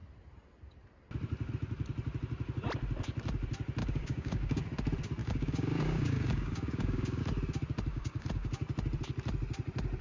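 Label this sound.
motorcycle engine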